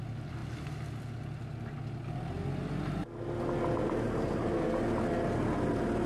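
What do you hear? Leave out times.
Kubota SVL compact track loader's diesel engine running steadily under load as it works a TMK tree shear, with a few light cracks of brush.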